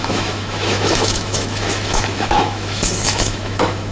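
A few light clicks and knocks of small objects being handled, over steady hiss and a low hum, as a twenty-five-haléř coin is fetched to serve as a screwdriver.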